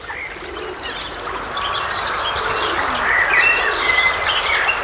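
Nature ambience of small birds chirping over a steady rustling hiss, fading in over the first couple of seconds.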